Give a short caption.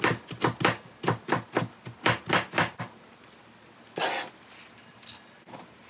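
Kitchen knife chopping lotus root into small cubes on a plastic cutting board.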